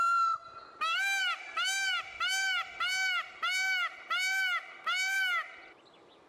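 Indian peafowl (peacock) calling: one long call, then a run of seven short calls that each rise and fall in pitch, evenly spaced about two-thirds of a second apart. Faint small-bird chirps follow near the end.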